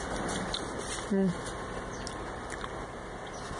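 Chewing a juicy fresh tomato close to the microphone: soft, wet mouth clicks over a faint background hiss, with a short hummed 'mm' of enjoyment about a second in.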